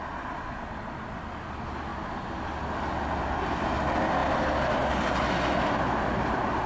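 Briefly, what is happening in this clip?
Road traffic at an intersection: a vehicle passes.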